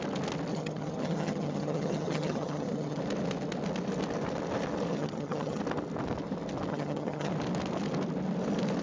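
Alpine slide sled rolling fast down its concrete track: a loud, steady rumble from the wheels on the track, broken by a few sharp clicks from bumps and joints.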